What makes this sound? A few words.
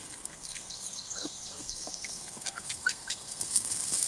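footsteps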